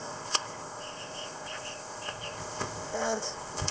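A small bird chirping: a quick run of short, high chirps, mostly in pairs, lasting about a second and a half, over faint outdoor hiss. A single sharp click comes about half a second in.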